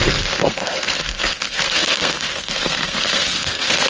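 Rustling and crackling of dry leaves and twigs on the forest floor as someone walks through it, with a scatter of sharp snaps.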